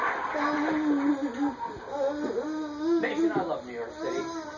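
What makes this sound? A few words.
toddler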